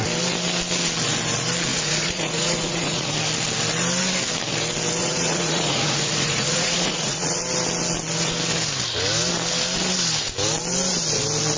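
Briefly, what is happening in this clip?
Stihl FS 460 brushcutter's two-stroke engine running at high speed, spinning a trimmer-line head through tall, rain-soaked grass.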